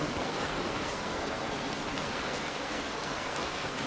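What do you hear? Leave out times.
Steady heavy rain.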